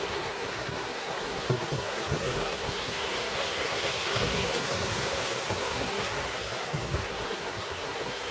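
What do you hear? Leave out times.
Sea surf breaking and washing up the beach in slow swells, with wind gusting on the microphone.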